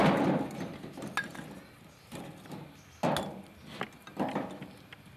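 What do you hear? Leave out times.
Lumps of charcoal and wood knocking and clinking against a steel barrel grill as it is loaded with fuel, in irregular single knocks.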